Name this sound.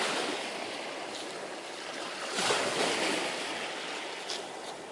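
waves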